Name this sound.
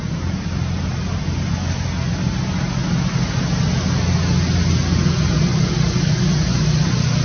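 vehicle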